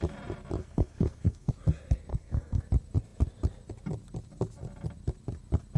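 Fingers and palm tapping and patting the face of a cutting board: a quick, steady run of dull thuds, about four or five a second, starting a moment in.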